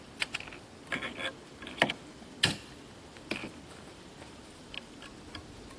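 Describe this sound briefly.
A hammer tapping on staples in a sheet of OSB to straighten them for pulling.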